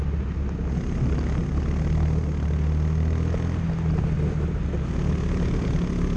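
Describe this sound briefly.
Single-seater race car's engine heard onboard at speed, its revs dropping and climbing again a couple of times through the lap, over steady wind and road rush.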